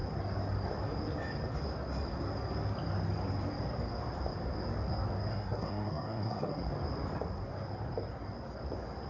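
Steady outdoor night ambience: a rumbling hiss with a constant high-pitched whine over it.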